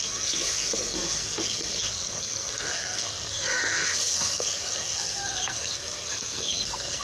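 Chicks peeping over and over in short falling chirps, over the steady hiss of masala frying in a clay pot. A few sharp knocks come from the stirring spoon against the pot.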